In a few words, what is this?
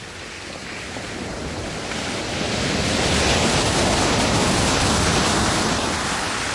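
noise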